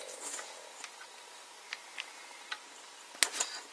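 Light clicks and handling of a smartphone and headphone cable, then a sharper click about three and a half seconds in as the headphone plug is pushed into the HTC One (M8)'s headphone jack.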